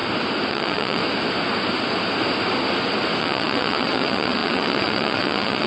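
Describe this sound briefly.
Large waterfall pouring over rocks into a pool, a steady rush of white water.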